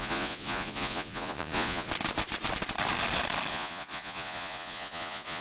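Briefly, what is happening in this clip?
Firecracker celebration rolls going off.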